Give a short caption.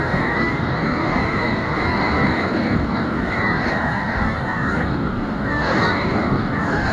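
Bixler RC plane's electric motor and pusher propeller whining steadily in flight, heard from the onboard camera over a constant rush of wind. The whine's pitch wavers slightly and dips briefly a few times.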